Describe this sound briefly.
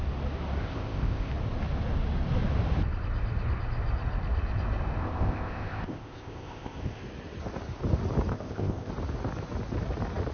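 Small waves washing onto a sandy beach, with wind buffeting the microphone.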